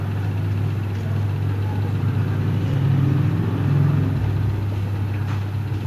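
A steady low hum throughout, with no distinct scraping or clicks standing out.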